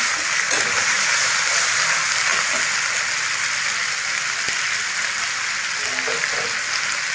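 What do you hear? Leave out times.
Raw meat pieces sizzling as they fry in hot oil in a black kadai on a gas burner, with a metal spoon scraping and clicking against the pan as they are stirred.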